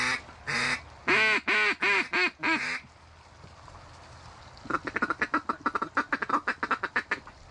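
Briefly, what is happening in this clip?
Hand-blown duck call sounding in three runs of quacking notes, the last a faster string of short notes.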